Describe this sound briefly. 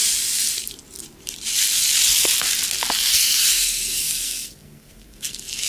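A small packet crinkling as it is handled close to the microphone: three stretches of dense, crackly rustling with short pauses between them, and a few sharp ticks.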